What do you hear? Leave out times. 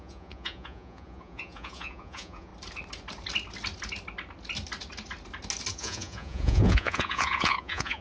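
Java sparrows moving about on rope perches: wing flutters, short chirps and many small clicks and scrapes of feet and beaks.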